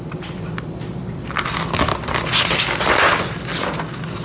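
Paper pages of a picture book rustling and crackling as a page is turned. It starts about a second in and is loudest just before three seconds in.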